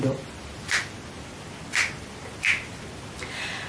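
Three short sharp clicks, the last two closer together, against quiet room tone, followed by a soft intake of breath near the end.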